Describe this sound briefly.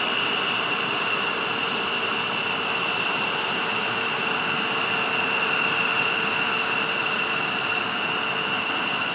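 Jet engines of a KC-10 Extender tanker (three General Electric CF6 turbofans) running steadily as it taxis, with a high steady whine over a broad rush.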